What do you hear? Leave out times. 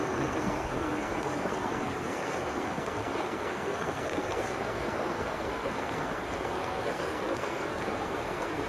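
Flowing stream water: a steady, even rushing hiss.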